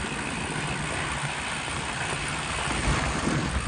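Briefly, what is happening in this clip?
Mountain bike riding over a rough dirt trail.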